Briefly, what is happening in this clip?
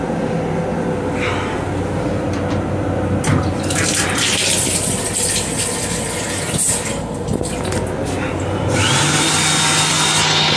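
Sensor faucet of a train restroom sink running water into the basin.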